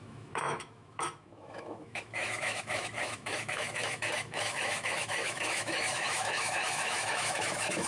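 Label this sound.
whisk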